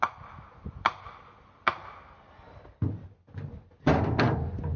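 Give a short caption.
A long-handled hammer driving a pointed wooden stake into forest ground.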